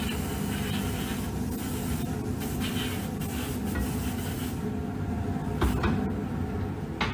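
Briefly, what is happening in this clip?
Airbrush spraying coloured cocoa butter into a chocolate mold: a steady hiss with a few brief breaks, over a steady machine hum.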